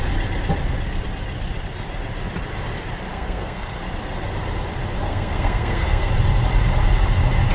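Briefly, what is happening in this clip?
Car engine and road noise heard from inside the cabin while driving slowly, a steady low rumble that swells and eases.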